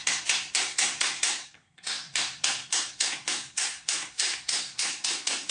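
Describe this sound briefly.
Scattered light metal knocks.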